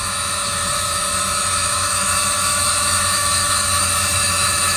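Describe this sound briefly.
Power electric bed lift of a custom 1956 Chevrolet pickup raising the bed cover: an electric motor running with a steady whine and low hum.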